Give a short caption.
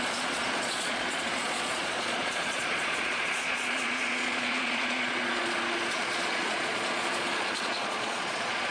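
Boeing 737-800's CFM56-7B turbofan engines running at low taxi thrust as the airliner taxis close by: a loud, steady jet rush.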